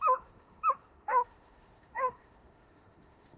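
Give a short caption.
Beagles baying on a rabbit's trail. A quick string of barks and drawn-out, wavering bawls comes first and is loudest.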